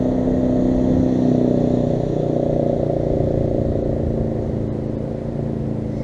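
An engine running steadily, a low hum with several constant-pitch tones, one of which fades out about two seconds in.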